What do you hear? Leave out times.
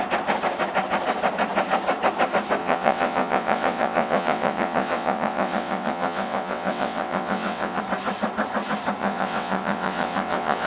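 Stanier 8F 2-8-0 steam locomotive No. 48624 working a train up a bank.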